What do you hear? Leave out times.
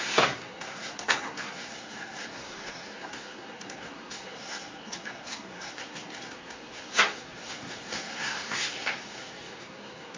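Paper leaflets and booklets being handled: irregular rustling and light taps as sheets are shuffled, pages flipped and cards set down on a tabletop.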